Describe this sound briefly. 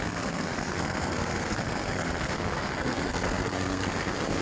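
Electric motor and propeller of a FlyZone Cessna 182 radio-controlled model plane in flight, heard from a camera on the plane with wind rushing over the microphone. The motor's pitch sags a little.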